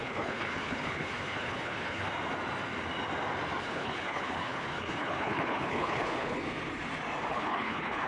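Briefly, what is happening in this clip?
Freight train wagons rolling past, a steady noise of steel wheels running on the rails that neither builds nor fades.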